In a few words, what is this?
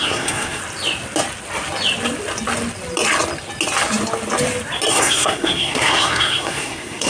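spatula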